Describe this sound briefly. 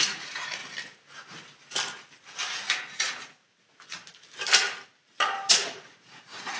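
Metal hand trowels scraping and scooping mud off a small rug and tipping it into a bucket: irregular scrapes and knocks with short pauses between them.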